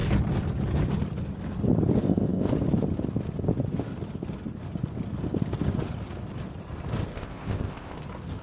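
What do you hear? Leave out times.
Small car driving along a dirt road: its engine and the rumble of tyres on loose dirt, with scattered clicks of grit and gravel. Wind noise hits the microphone held outside the car.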